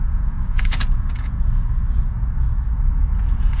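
A steady low rumble, with a few brief crackles of a plastic bag about a second in and near the end as rotisserie chicken is pulled apart by hand.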